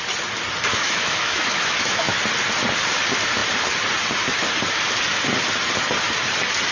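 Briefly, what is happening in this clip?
Hailstones and rain pelting corrugated roofing: a dense, loud patter full of sharp clicks of hail hitting the sheets.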